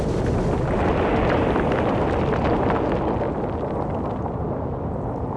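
Underwater volcanic eruption: a dense, continuous rumble shot through with many small crackles and pops, easing slightly in the last couple of seconds.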